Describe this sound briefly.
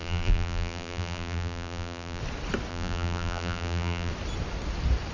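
Paddle strokes in the water and water lapping against a stand-up paddle board.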